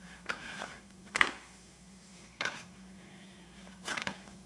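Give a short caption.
Handling noise.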